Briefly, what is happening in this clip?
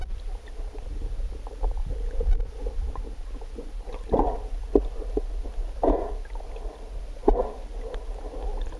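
Muffled underwater sound picked up through a camera's waterproof housing.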